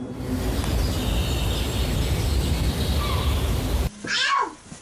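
Wind buffeting the microphone as a heavy, fluctuating low rumble, with faint high tones above it. It cuts off abruptly about four seconds in, and a short high-pitched cry follows that slides up and then down in pitch.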